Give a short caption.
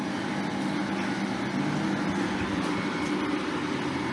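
A train running: a steady rumble with a low, even hum.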